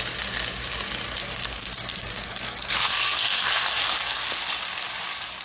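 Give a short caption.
Food sizzling on a hot grill, a steady crackling hiss with frequent sharp pops.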